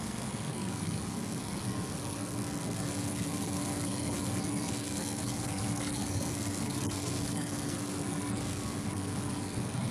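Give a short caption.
Giotto galvo laser machine running as it marks a pattern into fabric: a steady rushing roar with a low hum and a faint high whine on top.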